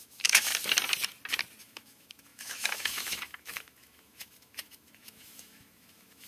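Paper pages of a handmade junk journal being turned by hand: two papery rustles, each about a second long, followed by a few faint light ticks of paper handling.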